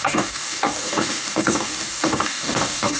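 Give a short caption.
Chopped onion, green onion and garlic sizzling in oil in a metal pot.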